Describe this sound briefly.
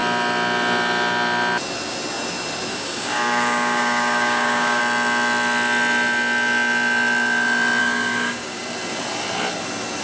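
A 33 mm milling cutter on a 460 mm-long tool, turning at 3000 rpm in a TCH-L13 EVO spindle head, cutting a metal block at 2500 mm/min. The cut gives a steady pitched hum with a higher ring over it, in three spells.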